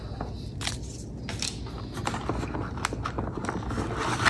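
Hands handling unboxed camera gear: scattered small clicks and rustles as a battery and a paper sleeve are set down and a hand grip is taken hold of in the molded plastic tray of a carry case. One of the sharper clicks comes near the end.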